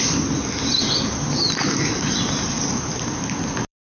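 A short rushing burst at the start, then a single sharp snap a little under two seconds in, over faint bird chirps and a steady faint high hiss. The sound cuts off abruptly just before the end.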